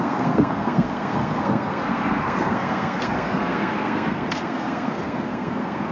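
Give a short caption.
Road traffic: cars passing on the road alongside, a steady rush of tyre and engine noise.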